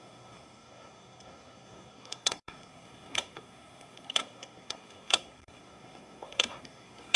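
A series of about eight sharp clicks or knocks, irregularly spaced, starting about two seconds in and ending near the end.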